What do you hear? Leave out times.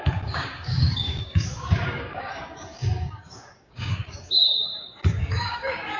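Basketball bouncing on a hardwood gym floor in a run of thuds, with indistinct voices echoing in the large gym.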